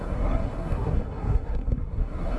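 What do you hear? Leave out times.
Yamaha XMAX 300 maxi-scooter riding through town traffic: a steady rumble of engine and road noise, with a few short vehicle-horn toots.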